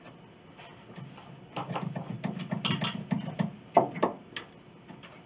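A square cut nail being worked out of old hardwood with pliers: creaking and scraping as it twists in the wood from about one and a half seconds in, then a few sharp metallic clicks near the end as the pliers grip and slip.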